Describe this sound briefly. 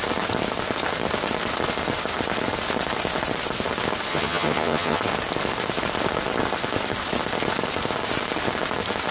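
Heavy downpour falling steadily, a dense hiss of rain with countless close drop hits on the wet wooden deck.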